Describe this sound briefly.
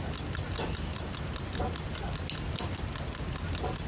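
Mechanical pocket watch with a lever escapement ticking.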